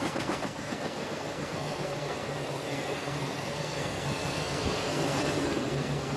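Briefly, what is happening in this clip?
Double-stack intermodal freight train's well cars passing at speed: a steady rumble and rattle of steel wheels on rail, swelling now and then as wheel sets go by close.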